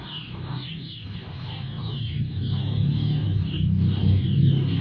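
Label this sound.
rooster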